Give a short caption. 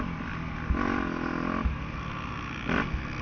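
Yamaha YZ250F's four-stroke single-cylinder engine under riding load, revving up and down repeatedly through throttle and gear changes, with wind rush on the onboard camera's microphone.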